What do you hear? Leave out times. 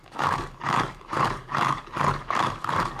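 Plastic Gudetama pudding maker, a hand-cranked egg spinner, being wound.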